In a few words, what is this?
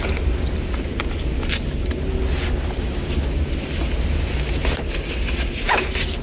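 buckles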